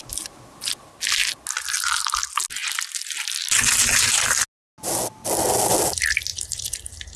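Close-miked crunching and scraping of pressed makeup being broken up and worked with tweezers and a metal spatula: first a scatter of short crackles and clicks, then longer gritty scraping passages that cut off abruptly, twice.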